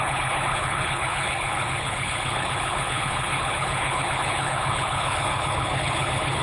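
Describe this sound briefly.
Steady low engine-like hum, muffled as heard underwater, swelling and easing slightly in loudness.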